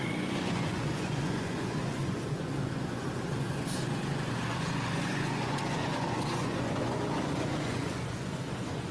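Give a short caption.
Steady low rumble with a constant hiss, a continuous outdoor background noise with no distinct events.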